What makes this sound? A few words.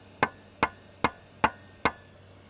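die grinder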